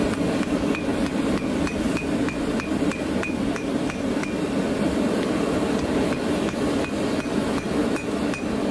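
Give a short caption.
Hand hammer forging a red-hot steel billet on an anvil.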